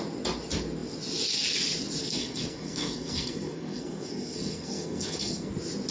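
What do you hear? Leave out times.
Scattered clicks, knocks and clinks of hardware being handled inside an under-counter kitchen cabinet while its doors are fitted.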